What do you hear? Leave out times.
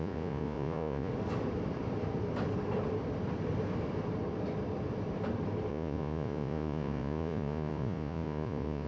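Passenger train running steadily at speed, heard from inside the driver's cab.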